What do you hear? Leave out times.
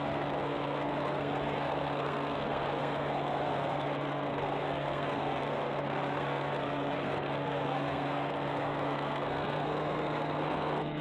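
Electric motor and propeller of an FPV model plane running steadily. Loud wind rushes over the onboard microphone.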